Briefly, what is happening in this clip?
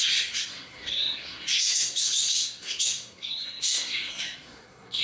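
Budgerigar chattering.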